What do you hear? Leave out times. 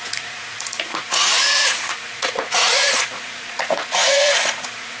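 Inventables X-Carve CNC router cutting into a cedar board, its spindle giving a loud high whine with cutting noise.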